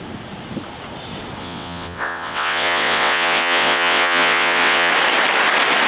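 Audience applauding, starting suddenly about one and a half seconds in after a quieter stretch of room noise.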